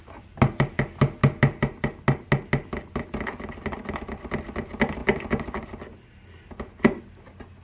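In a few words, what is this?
stick blender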